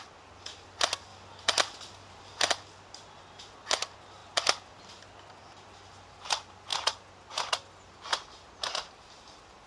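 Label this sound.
airsoft gun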